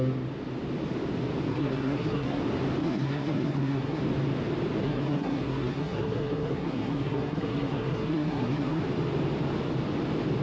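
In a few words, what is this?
wind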